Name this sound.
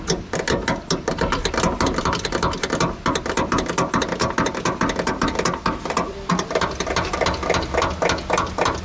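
metal fitting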